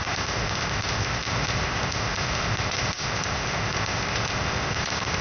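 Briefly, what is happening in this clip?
Wood campfire crackling, with frequent irregular sharp pops and snaps over a steady background rush.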